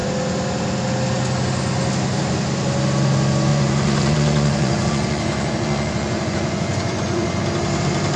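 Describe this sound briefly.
MAN Lion's City bus running along the road, heard from inside the passenger cabin: a steady engine hum with a whine that rises slowly in pitch for most of the time.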